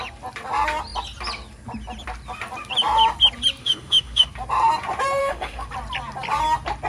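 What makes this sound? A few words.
chicken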